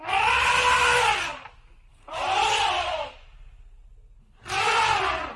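Elephant trumpeting three times, each loud call lasting about a second and arching up then down in pitch.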